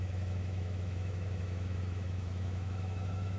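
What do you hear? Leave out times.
Supercharged engine of a Toyota Land Cruiser idling steadily with a deep, even hum.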